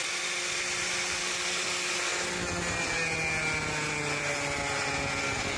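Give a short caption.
Angle grinder with a thin cutting disc cutting through steel angle bar.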